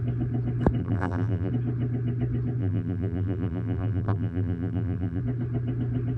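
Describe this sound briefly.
1930s Sessions electric wall clock's synchronous motor humming steadily as it runs on mains power, a low even hum with no ticking.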